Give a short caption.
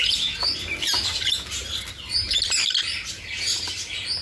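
Budgies chirping and chattering in many quick, high, short calls, with scattered light clicks among them.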